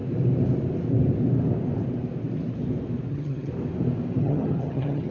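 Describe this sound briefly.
Rolling thunder with rain falling.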